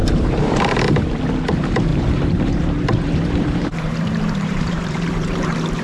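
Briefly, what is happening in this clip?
Fishing kayak under way, with water moving past the hull and a little wind on the microphone.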